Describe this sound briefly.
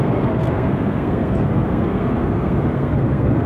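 Twin-engine widebody jet airliners rolling along the runway, their engines making a steady rumble with a faint whine.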